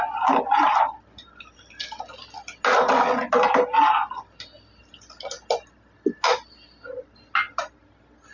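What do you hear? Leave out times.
Cooking utensils clinking and scraping against a pot.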